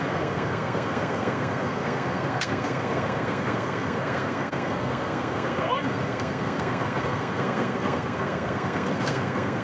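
Steady engine noise of idling emergency vehicles, with indistinct voices of responders and two sharp clicks, one about two and a half seconds in and one near the end.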